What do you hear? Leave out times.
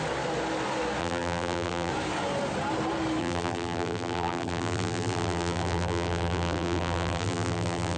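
Dirt-track Super Late Model race cars' V8 engines running hard around the oval, several engines overlapping, their pitch rising and falling as cars pass and come off the corners.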